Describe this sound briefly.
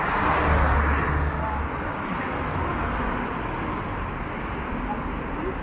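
City street ambience.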